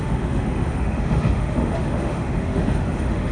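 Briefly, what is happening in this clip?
Diesel railcar running along the track, heard from inside the car: a steady low rolling and engine drone, with irregular clicks as the wheels cross rail joints.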